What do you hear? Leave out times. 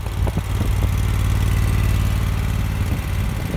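Kohler engine of a Schweiss zero-turn mower running steadily.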